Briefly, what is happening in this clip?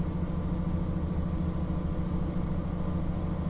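KiHa 40 series 1700-subseries diesel railcar running, heard from inside the car: the diesel engine drones steadily at one speed under a constant rumble of running noise.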